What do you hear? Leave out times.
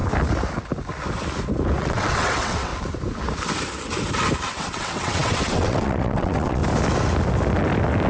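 Wind buffeting the microphone of a camera carried by a downhill skier, over the rushing scrape of skis on packed, groomed snow.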